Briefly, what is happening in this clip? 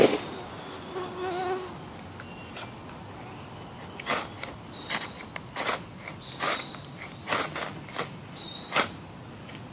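Fire striker scraping out sparks onto tinder in short, sharp strikes.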